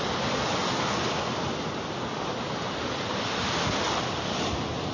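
Ocean surf breaking and foaming around the wader in the shallows: a steady, rushing wash of waves.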